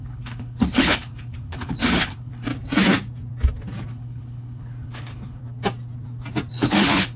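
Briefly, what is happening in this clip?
Cordless drill backing out the sheet-metal screws of a dehumidifier's cabinet panels.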